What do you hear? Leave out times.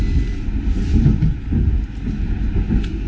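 Inside a Bergen light-rail tram: a steady low rumble and hum while it stands at the stop.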